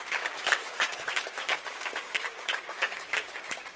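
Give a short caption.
Audience applauding.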